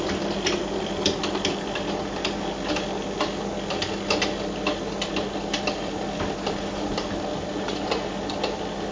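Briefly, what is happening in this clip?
Small model tram locomotive on a Halling motor bogie running slowly with model wagons, its wheels clicking irregularly over rail joints and pointwork, with a steady low hum underneath.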